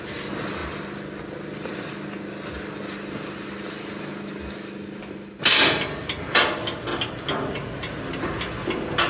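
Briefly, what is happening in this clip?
Objects being handled in a room: scattered clicks and knocks after a quiet start.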